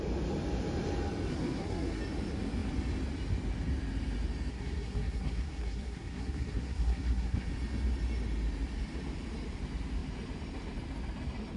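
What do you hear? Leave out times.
Electric trains rolling past at close range with a steady rumble of wheels on rail.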